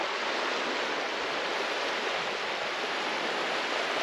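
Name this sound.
waves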